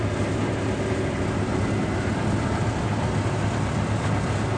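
Combine harvester running steadily while harvesting wheat, heard inside the cab: a constant low engine hum under an even rush of threshing and machinery noise.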